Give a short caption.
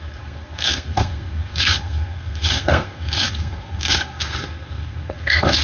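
A head of raw cabbage being shredded by hand against the fixed curved blade of a boti, a floor-mounted kitchen blade: crisp, irregular cutting strokes, several clearly louder than the rest.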